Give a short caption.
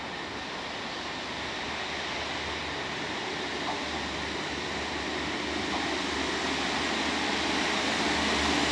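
Network Rail MPV railhead treatment train approaching and running through at speed: diesel engine and wheels on the rails, growing steadily louder.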